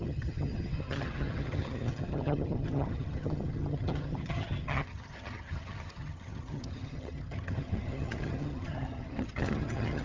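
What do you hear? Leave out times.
Wind rushing over the microphone and tyre rumble from a mountain bike riding a dirt jump line, with scattered knocks as the bike lands and rolls over bumps.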